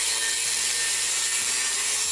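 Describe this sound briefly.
Black+Decker G650 4-inch (100 mm) angle grinder with a cutting disc slicing through a steel angle bar, a loud, steady grinding hiss.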